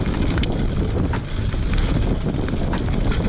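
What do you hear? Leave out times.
Wind rushing over a GoPro Hero 5 Black's microphone while a Fuji Addy One.5 mountain bike rides fast down a dirt trail, tyres rumbling over the ground, with frequent sharp clicks and rattles from the bike on the rough surface.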